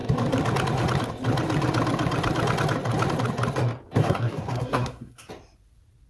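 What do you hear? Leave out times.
Janome HD9 sewing machine top-stitching in stop-start runs.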